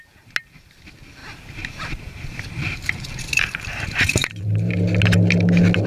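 Rustling and light clinking of climbing gear as a boot is handled. About four and a half seconds in, a steady low hum with scattered clicks starts abruptly.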